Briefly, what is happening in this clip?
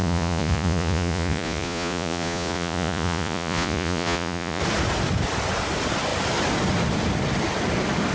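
Small waves breaking and washing up on a sandy beach, the wash swelling and ebbing.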